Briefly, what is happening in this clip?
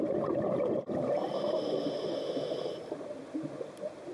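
A scuba regulator releasing bursts of exhaled bubbles, heard underwater.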